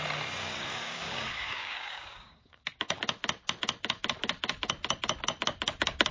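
A corded power tool runs steadily for about three seconds and then stops. Then a long-handled ratchet wrench turning a railroad-tie bolt's nut clicks rapidly and evenly, about five clicks a second.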